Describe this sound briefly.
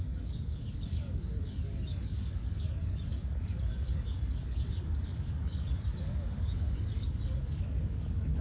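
City park ambience.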